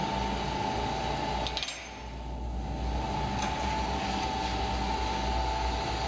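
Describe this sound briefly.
Steel-wire spiral scourer making machine running.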